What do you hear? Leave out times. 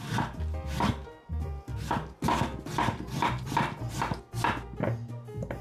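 Chef's knife chopping a white radish on an end-grain wooden cutting board.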